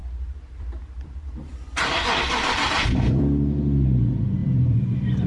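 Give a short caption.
Nissan 370Z Nismo's 3.7-litre V6 starting with its muffler removed.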